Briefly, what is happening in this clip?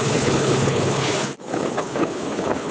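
Center-console fishing boat running at speed over choppy water, with wind buffeting the microphone, the wake and spray rushing, and the outboard engine humming underneath.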